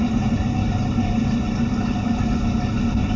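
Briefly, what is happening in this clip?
Steady hum and rush of reef-aquarium pumps and circulating water, with a few brief knocks.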